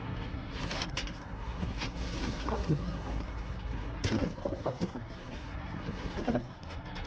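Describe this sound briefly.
Plastic trash bags, paper and cardboard boxes rustling and clattering as they are rummaged through by hand, in many short irregular bursts over a steady low rumble.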